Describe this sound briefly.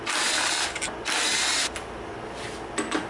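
Cordless impact driver hammering in bursts as it loosens bolts on a motorcycle's front wheel, brake caliper and fork, with the clicking of a hand ratchet in the many short bursts between.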